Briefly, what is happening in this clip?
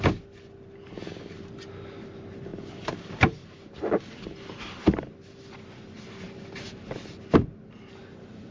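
Knocks, thuds and clatter of things being moved and put away inside a minivan, over a steady low hum.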